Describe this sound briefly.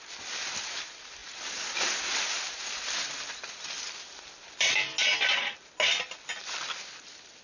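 Rusty scrap metal being rummaged out of dry grass and leaf litter: rustling.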